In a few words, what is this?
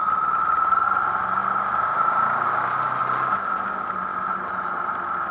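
motorcycle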